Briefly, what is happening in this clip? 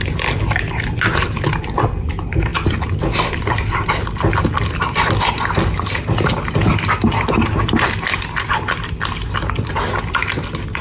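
A mini bully dog eating raw food from a stainless steel bowl: repeated chewing and crunching with many short clicks.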